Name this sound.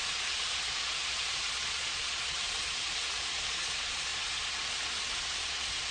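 frying shrimp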